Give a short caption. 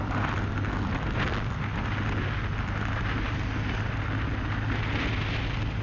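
Scooter's small engine running on the move.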